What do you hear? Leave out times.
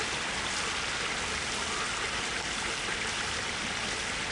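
Shallow stream water flowing and splashing steadily over gravel, with a small spill of water pouring in.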